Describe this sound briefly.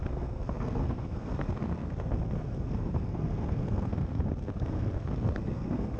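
Wind buffeting the microphone on an E-flite Valiant 1.3m RC plane.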